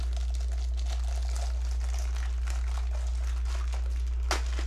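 Bubble wrap and clear plastic packaging crinkling and rustling in the hands as a small item is unwrapped, with one sharp click about four seconds in. A steady low hum runs underneath.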